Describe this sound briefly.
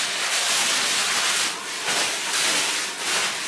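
Plastic shopping bags and packaging rustling and crinkling in uneven bursts as groceries are handled.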